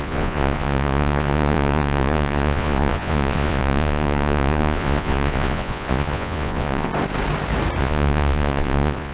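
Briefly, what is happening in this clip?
Loud, steady electrical buzz and hiss from the analog FPV video link's audio channel as recorded by the goggles' DVR, its hum pitch fixed throughout.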